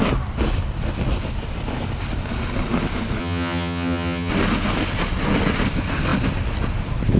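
Wind buffeting the microphone with a steady rumble, over the scrape and swish of a plastic snow shovel being pushed through snow on pavement.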